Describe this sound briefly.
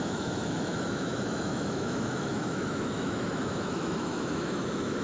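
Propane roofing torch burning steadily and loudly, its flame heating the underside of a torch-down membrane roll and the roof surface to melt the bitumen so the two layers bond.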